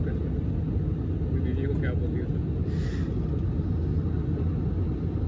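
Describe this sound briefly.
Steady, loud cabin noise inside an Airbus A320 on approach to land, heard from a window seat by the wing: a constant low roar of engine and airflow.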